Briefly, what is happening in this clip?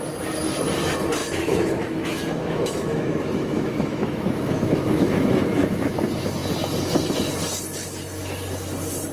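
Rocky Mountaineer passenger coaches rolling past close by on a curve: steel wheels clatter over the rail joints, with a thin, high-pitched wheel squeal from the curve.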